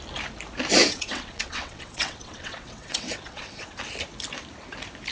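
Close-up slurping and chewing of spicy instant ramen noodles: a string of short wet mouth clicks and smacks, with a louder one about a second in.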